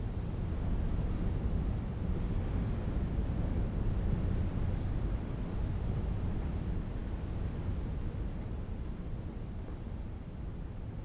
Caleta Maria, Región de Magallanes y de la Antártica Chilena, Chile - storm log - caleta maria storm outside
Inside Caleta Maria hut, storm outside at night, wind W 60km/h
Founded in 1942, Caleta Maria sawmill was the last of the great lumber stablishments placed in the shore of the Almirantazgo sound.
8 March 2019, 05:19